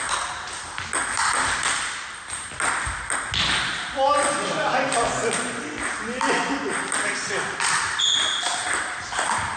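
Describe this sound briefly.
A table tennis ball clicking back and forth in rallies, struck by bats, one of them faced with long-pimpled rubber, and bouncing on the table. It is a quick, uneven run of sharp ticks.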